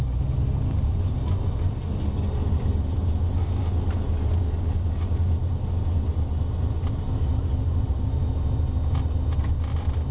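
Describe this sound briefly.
Mazda RX2's turbocharged 13B twin-rotor rotary engine idling, heard from inside the cabin as a loud, steady low rumble.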